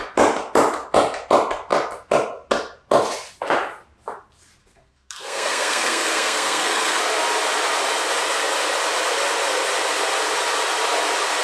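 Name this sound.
hair dryer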